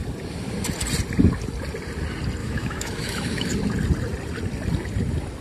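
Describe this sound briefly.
Storm-drain runoff: water running and trickling into a street drain, with wind rumbling on the phone's microphone. Three short rasping noises break through.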